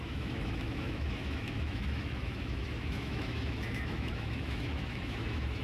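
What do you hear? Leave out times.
Rock crusher running and crushing stone: a steady heavy machine rumble with a constant clatter and cracking of rocks being broken.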